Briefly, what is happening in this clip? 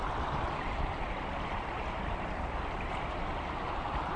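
Steady splashing and lapping of water in an outdoor competition swimming pool where swimmers are training.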